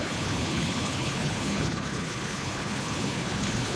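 Wind buffeting the microphone: a steady rushing noise with a flickering low rumble.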